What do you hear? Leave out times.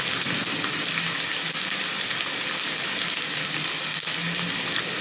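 Beef steak pieces sizzling on an electric hot plate: a steady frying hiss with scattered small pops and clicks.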